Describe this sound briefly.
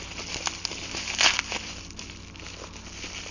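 Plastic packaging crinkling and tearing as it is cut and pulled off a small wheel part.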